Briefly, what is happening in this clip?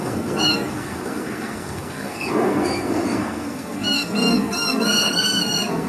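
Noisy miners giving their alarm call: rapid runs of high, arched, whistled notes in two long bouts, with scattered single notes between. Lower, rougher sounds run underneath.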